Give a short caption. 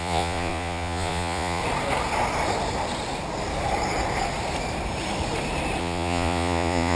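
Radio-controlled off-road model cars racing round a dirt track, a steady mechanical buzz that runs on without a break.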